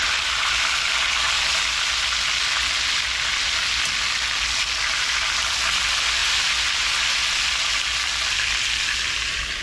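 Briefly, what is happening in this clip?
Flour-dredged chicken pieces shallow-frying in shortening in a cast iron skillet: a steady, loud sizzle of bubbling grease. The pieces are nearly done and getting pretty brown.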